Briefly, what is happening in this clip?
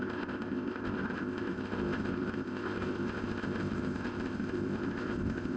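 Horizontal band sawmill running steadily while its blade resaws an old reclaimed barn timber lengthwise: a continuous machine drone with steady humming tones and the hiss of the cut.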